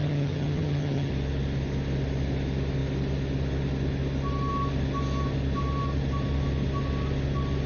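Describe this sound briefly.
Steady low drone of a parked refrigerated tractor-trailer's diesel running.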